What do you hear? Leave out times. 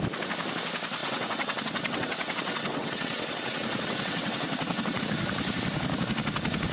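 CH-47 Chinook tandem-rotor helicopter running on the ground, its two rotors turning under power with a steady rotor beat. A thin, steady high turbine whine sits over the noise of its twin turbine engines.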